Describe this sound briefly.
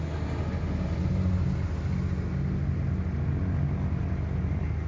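Surf washing onto the beach with wind buffeting the microphone, under the steady low drone of a fishing boat's engines as it runs in through the waves.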